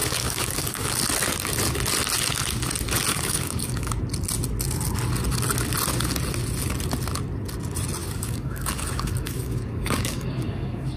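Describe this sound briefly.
Foil-lined Lay's potato chip bags crinkling and crackling as hands open and handle them.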